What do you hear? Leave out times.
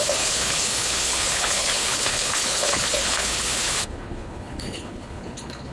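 Kitchen sound: a loud, steady hiss of steam and frying, with metal pans and utensils clinking now and then.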